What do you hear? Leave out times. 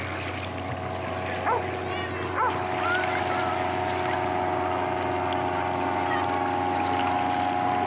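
Aircraft flying overhead.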